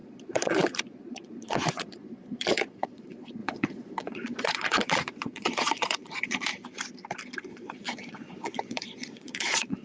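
Small cardboard trading-card boxes being torn open and handled by hand: a run of scrapes, rustles and crackles with a sharp click about one and a half seconds in and a dense stretch of crackling around four and a half seconds in.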